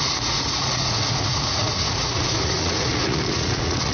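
Gasless flux-core MIG welding arc from a Protech 200 welder, crackling steadily as a bead is laid on steel, with a low hum underneath.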